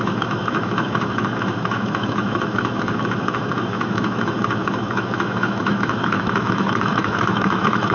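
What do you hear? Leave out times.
Two small low-temperature-differential Stirling engines running, one with a steel-wool regenerator in its displacer.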